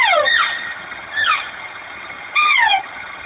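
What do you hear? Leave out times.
Elk cow calls.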